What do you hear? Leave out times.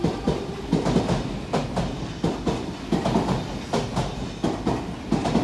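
Odakyu 3000 series electric train pulling out of a station and picking up speed past the platform.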